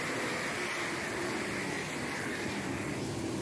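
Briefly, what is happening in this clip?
A pack of World of Outlaws winged sprint cars, with 410 cubic-inch methanol-burning V8s, racing at speed around a dirt oval: many engines sounding at once, loud and steady.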